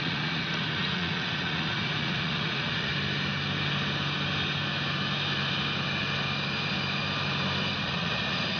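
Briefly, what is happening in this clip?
John Deere 8360RT tracked tractor's six-cylinder diesel running steadily under heavy load as it pulls an eight-furrow plough through heavy soil, with a continuous mechanical whine and hiss from the tracks and drivetrain.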